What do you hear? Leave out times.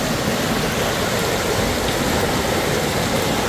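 Muddy floodwater rushing over a paved lane in rain, a steady wash of water noise with scattered raindrop ticks.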